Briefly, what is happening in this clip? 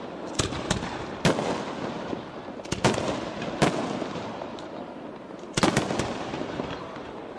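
Aerial firework shells bursting one after another: sharp bangs, each trailing off in a rumbling echo.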